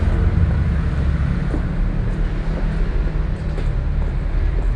Yonghe District, New Taipei City - Follow the footsteps
Follow the footsteps, Sony PCM D50 + Soundman OKM II